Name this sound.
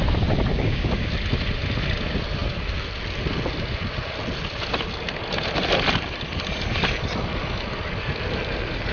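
wind noise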